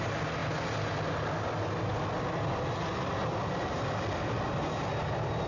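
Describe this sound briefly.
Boeing 737-800's twin CFM56 jet engines at takeoff power during the takeoff roll. A loud, steady rumble.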